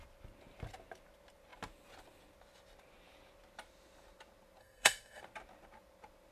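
Sharp plastic clicks and snaps from a ThinkPad W540 laptop's palm rest as its plastic clips are popped loose and the panel is handled. The clicks are scattered, with the two loudest snaps about five seconds in and near the end.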